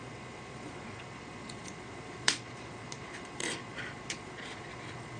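Hex key turning small steel cap screws out of an aluminium mounting block: light metal ticks and scraping, with one sharp click about two seconds in.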